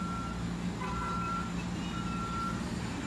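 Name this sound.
backup alarm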